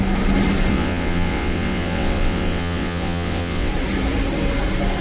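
Steady airliner cabin ambience while boarding: the rush of the ventilation air with a low steady hum.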